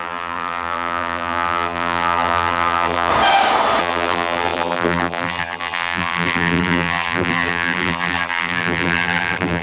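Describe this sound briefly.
NMBS M4 coach passenger train approaching and passing at high speed right beside the track.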